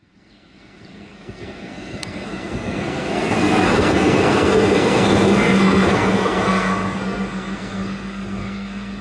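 Tatra KT4D tram passing by on its track, growing louder as it approaches, loudest about three and a half to five and a half seconds in, then fading as it moves away. A steady low hum runs under the rolling noise.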